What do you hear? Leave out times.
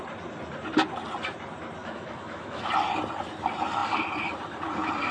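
Thin jets of milk from hand-milking squirting into a steel cup that stands inside a steel bucket.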